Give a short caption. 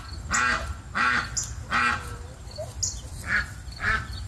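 White domestic turkeys calling.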